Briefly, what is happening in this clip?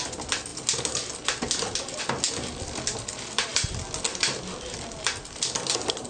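Bicycle drivetrain turned by hand on a stand: the chain runs over the 11-speed cassette with rapid clicking and rattling as the SRAM rear derailleur shifts across the cogs, a test of shifting on a freshly fitted cable whose tension turns out a little loose.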